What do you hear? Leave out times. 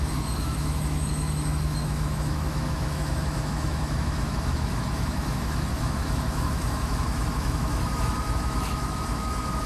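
GEU-40 diesel-electric locomotive running with a steady low engine drone during shunting, with a few faint high squeals from the wheels on the rails.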